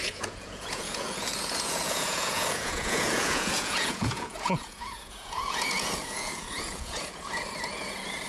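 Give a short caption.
Electric RC cars running, their motor whine rising and falling as they accelerate and slow.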